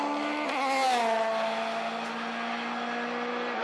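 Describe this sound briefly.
Hillclimb race cars' engines at full throttle, one car after another. The pitch climbs through the revs and drops sharply at each gear change.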